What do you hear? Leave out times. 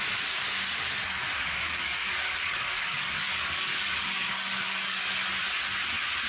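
HO scale model intermodal train, a diesel locomotive pulling loaded container well cars, rolling along sectional track: a steady rushing hiss of the small wheels on the rails over a faint motor hum. The level jumps up or down abruptly several times.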